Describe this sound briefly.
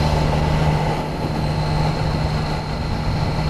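Triumph Trident 660 three-cylinder engine running under way, with wind rushing over the helmet microphone.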